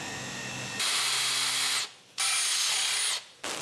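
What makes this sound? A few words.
drill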